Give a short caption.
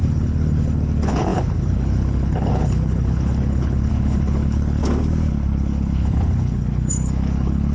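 Tube-chassis rock-crawling buggy's engine running under load over rock, its pitch rising and falling as the throttle is worked, with occasional knocks and clatter from the chassis and tyres.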